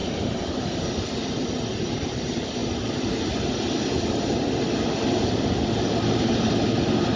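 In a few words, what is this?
jet engine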